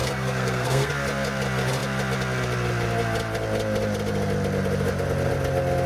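Arctic Cat snowmobile two-stroke engine running above idle after being revved. The revs climb briefly about half a second in, sag slowly, and start dropping back toward idle at the very end.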